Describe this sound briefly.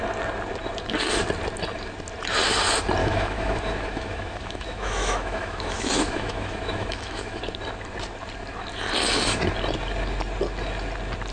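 Close-miked eating of saucy spicy instant noodles: wet slurps of noodle strands and moist chewing and lip-smacking, broken by irregular sharp clicks.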